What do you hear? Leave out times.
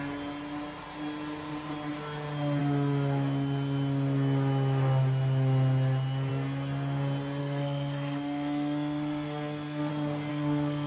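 Corded electric orbital sander running against a plastic car headlight lens, sanding off its hazy yellowed surface. A steady motor hum with rubbing grit noise.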